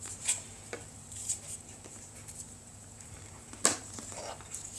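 Cardboard inserts and accessory packs of a Huawei P9 box being handled: scattered light taps and scrapes, with a sharper knock a little under four seconds in.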